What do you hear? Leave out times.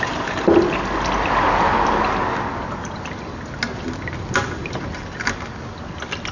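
Red engine coolant pouring from a loosened hose connection into a plastic drain pan.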